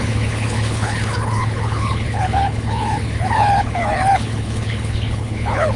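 Young Boston terrier puppies whimpering and whining, a string of short wavering high-pitched cries, with a quick cluster of them near the end.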